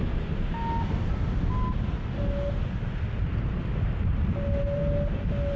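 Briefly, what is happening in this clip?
Wind buffeting the microphone in flight, with a paragliding variometer beeping short tones that change pitch, some lower and some higher.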